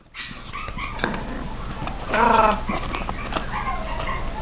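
Shih tzu–maltese puppies whining and yipping as they play, with one louder yelp about halfway through.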